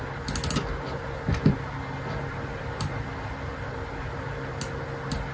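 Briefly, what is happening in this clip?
Computer mouse clicking over near-silent room tone.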